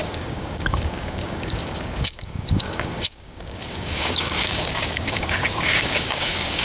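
Scattered light clicks and rustling from hands handling an insulated wire splice, heat-shrink tubing and a butane lighter, over a steady background hiss.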